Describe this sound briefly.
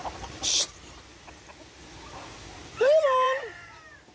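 Roosters on a gamefowl farm.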